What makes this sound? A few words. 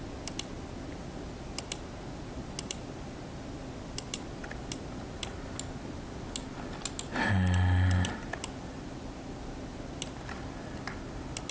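computer mouse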